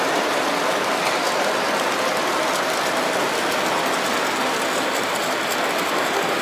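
H0-scale model trains rolling over the layout's track: a steady running noise with faint light ticks from the wheels over the rails.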